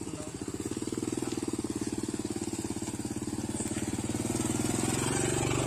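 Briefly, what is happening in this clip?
Motorcycle engines.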